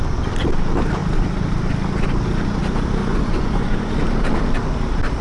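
Aprilia SR150 scooter's engine running steadily while ridden over a rough dirt and gravel road, with wind on the microphone and scattered knocks from the bumpy surface.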